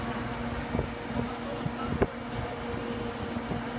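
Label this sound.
aircraft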